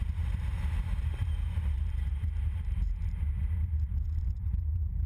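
Car driving along a rough rural road, heard through a camera mounted on the outside of the body: a heavy, steady low rumble of wind buffeting the microphone and tyres on the road, with a higher hiss that dies away about four seconds in.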